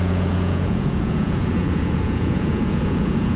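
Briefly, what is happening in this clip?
John Deere 3350 tractor's diesel engine running steadily under load while harvesting corn with a Zmaj 222 corn picker.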